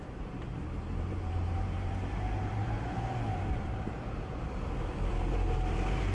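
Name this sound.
motor vehicle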